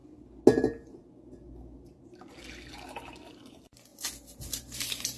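A single sharp knock a little under a second in, then from about four seconds in, boiled water poured from a stainless steel saucepan into a ceramic mug, splashing steadily.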